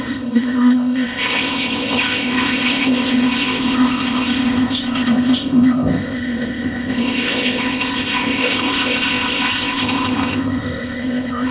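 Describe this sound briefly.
Water-cooled spindle of an Onefinity Elite Foreman CNC router running with a steady hum while its bit cuts wood.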